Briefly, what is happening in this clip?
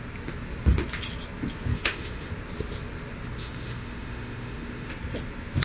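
A cat pouncing on and batting at a walking cane.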